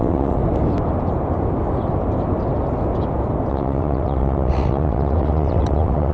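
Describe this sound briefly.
Steady wind rumble on the microphone.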